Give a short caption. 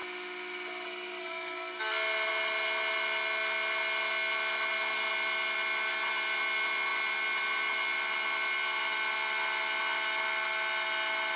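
Taig CNC micro mill's single-flute 6 mm end mill cutting aluminium, a steady whine with many high tones.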